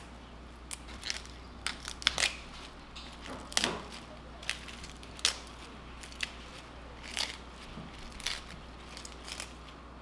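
Curly kale leaves being torn by hand from their stems: short, crisp tearing and crackling sounds at irregular intervals.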